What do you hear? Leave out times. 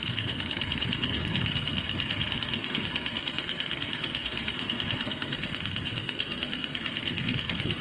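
Outboard motor idling steadily, with a fast, even beat.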